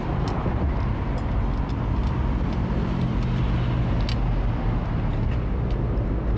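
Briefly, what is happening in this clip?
Road traffic: motor vehicle engines running and passing in a steady low rumble.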